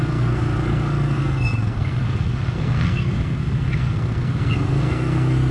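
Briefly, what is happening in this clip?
ATV engine running close by, its pitch rising and falling over and over with the throttle as it moves at low speed.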